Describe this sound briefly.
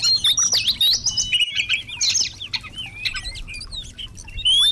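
Female oriental magpie-robin calling, a female's call to males.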